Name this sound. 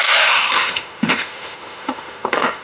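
heat gun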